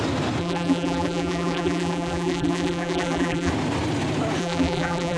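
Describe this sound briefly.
A field of dirt-track modified race cars' V8 engines running together, a loud, steady drone with no big rise or fall.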